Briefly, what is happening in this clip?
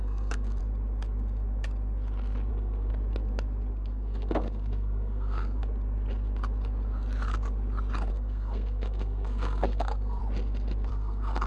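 Dry baked clay pot pieces being bitten and chewed right at a lavalier microphone: scattered crisp crunches over a steady low electrical hum.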